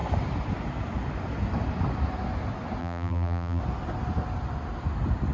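Wind buffeting the microphone in an uneven low rumble, over the noise of cars driving through the intersection.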